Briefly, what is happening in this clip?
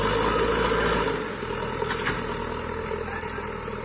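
JCB backhoe loader's diesel engine running under load while the front bucket pushes and levels soil.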